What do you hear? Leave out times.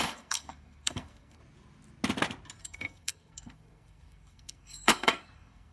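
Metal tools and parts knocking and clinking during hand work on a workbench: about eight sharp, irregularly spaced strikes, some with a brief metallic ring.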